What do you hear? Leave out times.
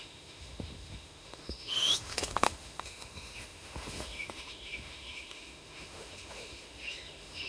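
Footsteps and rustling through dry grass outdoors.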